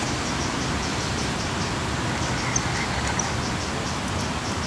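Outdoor ambience: a steady hiss with faint, evenly repeating high chirps about four a second, typical of insects in the grass, and two short high chirps near the middle.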